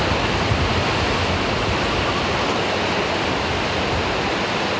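Ocean surf breaking and washing over a rocky shoreline: a steady rush of sea noise with a deep low rumble under it.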